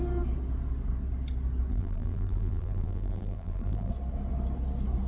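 Steady low rumble inside a car's cabin, with a few faint clicks.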